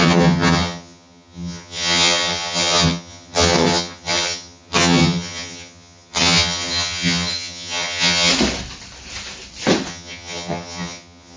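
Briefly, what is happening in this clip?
Plastic bags and wrappers rustling and crinkling in irregular handfuls as clutter is sorted and dropped into a plastic bin, with scattered bumps and knocks of things being handled.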